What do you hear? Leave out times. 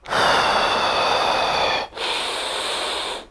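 A man doing deep paced breath work into a close lapel microphone.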